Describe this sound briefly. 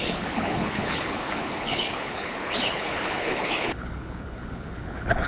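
Sea waves and wind, with short high chirps over them.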